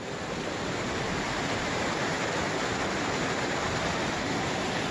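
Steady, loud rush of whitewater in a rocky mountain creek, tumbling over rocks close by.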